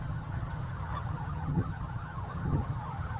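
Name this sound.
siren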